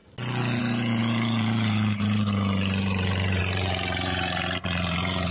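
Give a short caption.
An off-road Jeep's engine working hard under load as it climbs a steep dirt slope.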